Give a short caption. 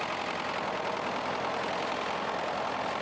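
Vintage farm tractor engines running steadily under load while pulling ploughs through stubble.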